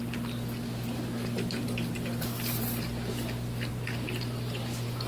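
Young Shih Tzu puppies moving about on a tile floor: faint scattered clicks and scuffs over a steady low hum, with a brief rustle about two and a half seconds in.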